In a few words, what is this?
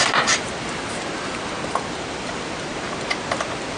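wire cutters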